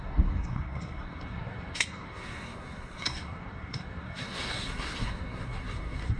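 Camping cot being assembled by hand: a sharp click about one and a half seconds in as its metal poles are handled, then the cot's fabric rustling around four and a half seconds in, over low bumping and knocking.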